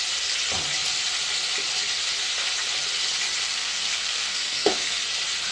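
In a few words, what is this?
frying chicken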